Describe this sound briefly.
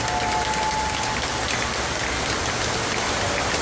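Steady rush of water from a FlowRider double sheet-wave surf machine, its pumped sheet of water pouring up the wave surface, with a low rumble underneath.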